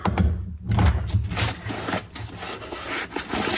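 Loud, close rubbing and scraping with scattered knocks and clicks, the sound of wooden furniture or objects being handled.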